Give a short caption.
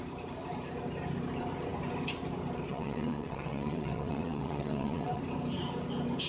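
Electric pipe threading machine running with a steady motor hum, cutting oil splashing over the die head.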